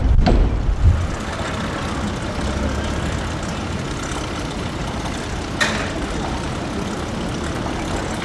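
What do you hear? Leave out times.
Steady street noise of a bicycle ride through a city.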